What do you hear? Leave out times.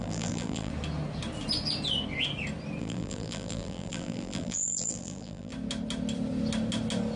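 Blue-crowned hanging parrot (serindit) calling.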